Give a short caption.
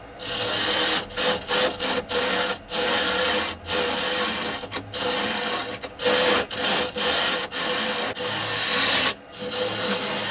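A turning tool cutting a spinning blank of Unha de Boi wood and resin on a wood lathe: a steady scraping hiss, broken by many brief gaps as the tool comes off the work, with the lathe's steady hum underneath.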